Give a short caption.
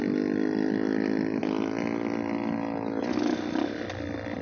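Dirt bike engines on a trail.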